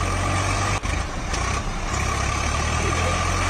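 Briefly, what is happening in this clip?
Heavy vehicle engine sound running steadily.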